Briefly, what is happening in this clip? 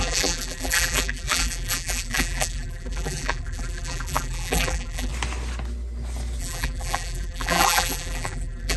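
Paper banknotes being handled and counted, rustling and flicking in short scattered bursts.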